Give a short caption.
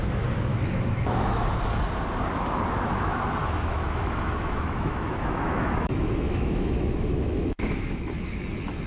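Traffic and wind noise recorded from a moving bicycle on a road shoulder alongside cars.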